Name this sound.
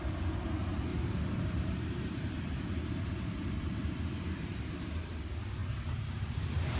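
car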